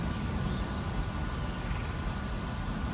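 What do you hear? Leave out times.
Outdoor ambience: insects droning in one steady high-pitched tone, over a constant low rumble.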